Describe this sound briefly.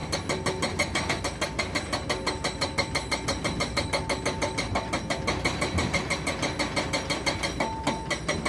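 Hidromek HMK 390LC H4 excavator's diesel engine running as the machine works beside an idling dump truck.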